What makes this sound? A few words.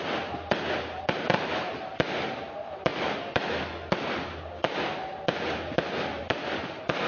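fireworks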